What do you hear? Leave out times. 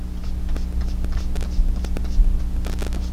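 Steady low electrical hum, with faint irregular taps and scrapes of a paintbrush dabbing acrylic paint onto a canvas.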